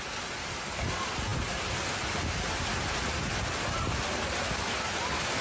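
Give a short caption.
Heavy rain and rushing floodwater, with wind gusts buffeting the phone's microphone.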